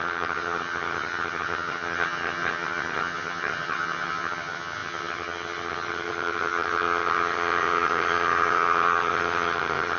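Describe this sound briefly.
Mash Cafe Racer 250's single-cylinder engine running under way, heard from on board. Its pitch rises and falls several times as the throttle is opened and eased off.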